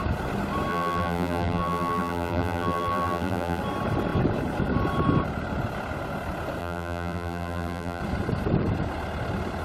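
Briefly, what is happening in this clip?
New Holland LB90 backhoe's four-cylinder turbo diesel engine running steadily.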